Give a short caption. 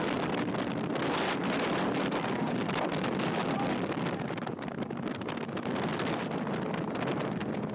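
Speedboats running at high speed: engine noise mixed with rushing water and heavy wind on the microphone.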